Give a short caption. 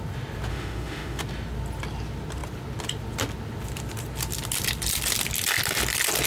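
Foil trading-card pack wrappers being torn open and crinkled in three loud rustling bursts, with small clicks of cards being handled between them.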